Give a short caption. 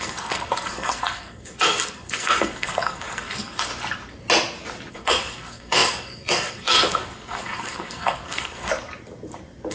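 Wooden spoon stirring chopped tomatoes, peppers and onions in a crock pot.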